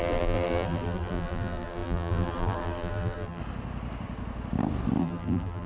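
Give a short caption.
Honda CRF motorcycle engine running.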